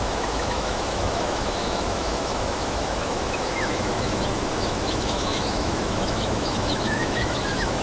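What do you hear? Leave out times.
Early-morning riverside ambience.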